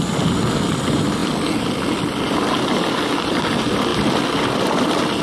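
Steady rushing noise of riding a bicycle: wind on the microphone and tyres rolling on the road, with a brief louder rush about four and a half seconds in.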